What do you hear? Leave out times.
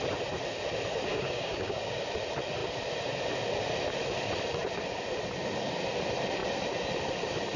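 Steady running noise of a train heard from inside the carriage: a continuous rumble of wheels on the rails with a few faint clicks.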